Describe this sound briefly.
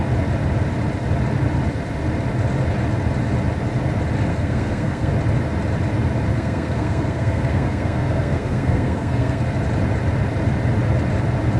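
Steady low rumble of engines from road traffic and construction machinery, with no single event standing out.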